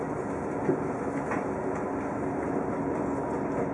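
Cabin noise of a TTC Orion V city bus in motion: steady engine and drivetrain hum with road noise, and a few short rattles and knocks from the body and fittings.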